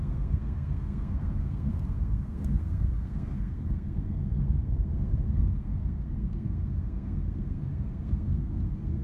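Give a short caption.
Car driving along, heard from inside the cabin: a steady low rumble of engine and tyres on the road that rises and falls slightly.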